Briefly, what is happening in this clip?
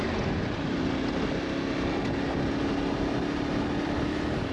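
Adventure motorcycle engine running under way on a dirt track, its pitch shifting up and down with the throttle.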